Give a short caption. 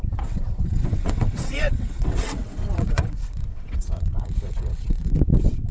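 Fishing reel being cranked with mechanical ticking as a hooked muskie is reeled in, over heavy wind rumble on the microphone.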